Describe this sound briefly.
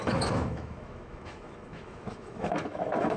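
Handling noise on the snow blower.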